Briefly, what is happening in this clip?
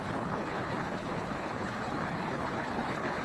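Hobbyking Breeze electric model plane in flight, heard from its onboard camera: a steady rush of wind over the microphone together with the electric motor and propeller running.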